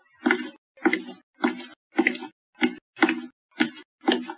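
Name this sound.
footsteps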